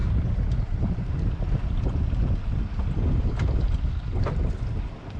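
Wind buffeting the microphone at sea: a loud, uneven low rumble throughout, with a few faint clicks.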